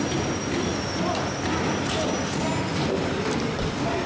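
Café room noise: a steady background din with faint, indistinct voices and a few short clicks and clinks.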